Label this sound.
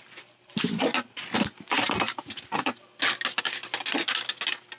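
rooster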